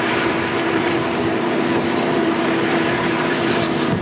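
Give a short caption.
Union Pacific diesel-electric locomotives working a freight train past, a steady engine drone with a whine.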